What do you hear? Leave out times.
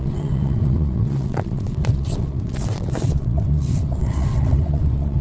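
A car's engine and road noise heard from inside the cabin while driving, a steady low rumble whose engine note shifts up and down in pitch as the speed changes, with a few short clicks and knocks.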